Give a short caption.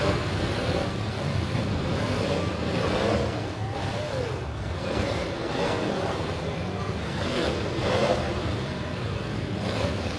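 Many stock demolition derby cars' engines revving hard and unevenly together, with repeated sharp crunches of car bodies slamming into each other.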